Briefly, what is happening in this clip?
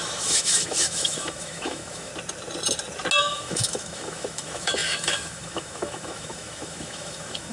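Scattered clinks and light knocks of dishes and cutlery on a table during a meal.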